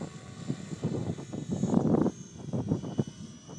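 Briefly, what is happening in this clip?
Align T-Rex 550 RC helicopter flying at a distance: a thin, high whine from its motor and rotor head that drifts up and down in pitch.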